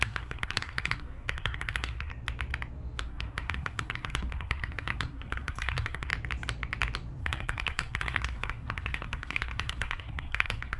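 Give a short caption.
Typing on an AM Neon 80 mechanical keyboard with Gateron Icy linear switches, FR4 plate, leaf-spring mount and full foam.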